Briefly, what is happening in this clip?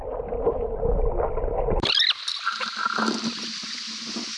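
River water splashing as a person dunks himself.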